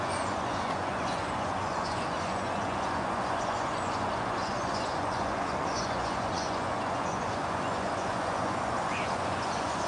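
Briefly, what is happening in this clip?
Large flock of common starlings in a murmuration, many birds calling at once into a steady hissing chatter, with scattered higher chirps and clicks.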